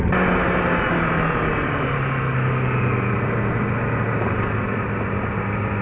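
Sport bike engine running at steady low revs under an even hiss of wind and road noise on the rider's microphone.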